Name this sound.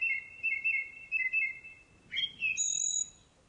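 bird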